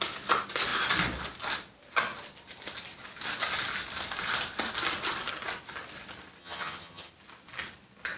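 Paper and wrapper crinkling and rustling in irregular stretches, with a few sharp clicks, as hands fill and close a small paper party-favour box.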